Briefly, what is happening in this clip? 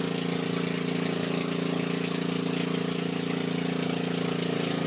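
Outrigger boat's engine running steadily, with a hiss of wind and water over it.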